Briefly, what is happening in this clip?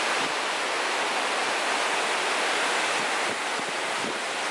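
Whitewater creek cascading over rocks: a steady rush of water.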